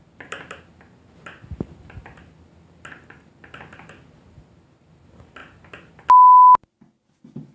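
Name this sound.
bleep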